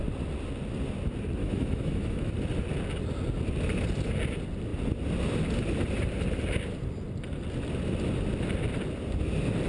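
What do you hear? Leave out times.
Wind buffeting a helmet-mounted GoPro's microphone over the steady rumble and rattle of a downhill mountain bike rolling fast over a dirt trail.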